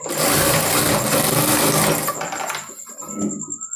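Industrial straight-stitch sewing machine running fast as it stitches thread piping onto a blouse neckline. It runs for about two seconds, then slows and stops about three seconds in.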